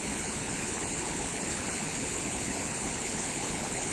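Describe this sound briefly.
Steady roar of a large waterfall.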